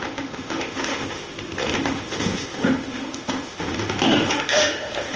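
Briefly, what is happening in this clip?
Lid and press plunger of a stainless steel coffee press mug being twisted and drawn out. Plastic and metal click and scrape against the mug's rim.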